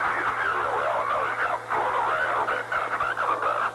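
Garbled, distorted air-to-ground radio transmission: a muffled voice buried in static, then cuts off suddenly. A steady low hum runs underneath.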